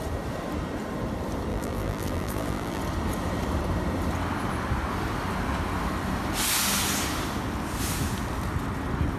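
Steady low rumble of city street traffic, with a loud hiss about two-thirds of the way in and a shorter hiss about a second later.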